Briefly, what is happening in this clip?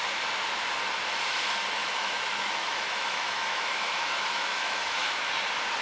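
Construction heat gun blowing steadily, heating an LED bulb's LED board to melt its solder.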